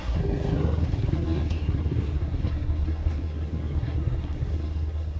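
A motorcycle engine running at a steady, low pitch close by, wavering slightly, then fading near the end.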